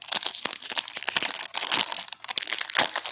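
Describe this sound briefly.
Foil wrapper of a Topps baseball card pack being torn open and crinkled by hand: a few short crackles.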